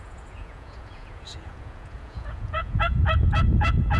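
A series of about seven turkey yelps, evenly spaced at about three and a half a second, starting about two and a half seconds in, over a low rumble.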